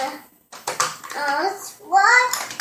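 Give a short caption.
A toddler babbling: a string of short, high-pitched wordless voice sounds with rising and falling pitch.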